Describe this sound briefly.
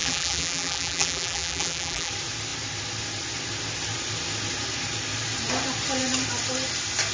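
String beans and eggplant sizzling in hot oil in a wok while being stir-fried.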